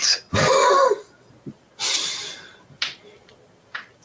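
A man's brief laugh, then a breathy exhale into the microphone and two faint clicks.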